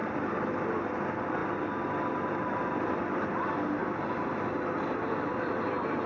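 A Sherp ATV's diesel engine running steadily under load as it drives through mud, heard from inside the cab.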